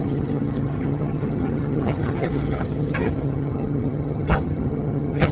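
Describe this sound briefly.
A young pit bull playing with a toy on the ground: a few short, high squeaky sounds and several sharp clicks over a steady low background.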